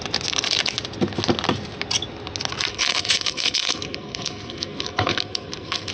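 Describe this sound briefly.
Foil wrapper of a Donruss Soccer 2015 trading-card pack being torn open by hand, crinkling and crackling in irregular bursts with a few sharp clicks.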